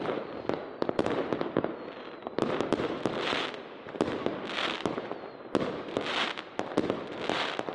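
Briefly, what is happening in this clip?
Fireworks going off: a dense, irregular run of sharp bangs from bursting aerial shells, overlapping with crackling between them.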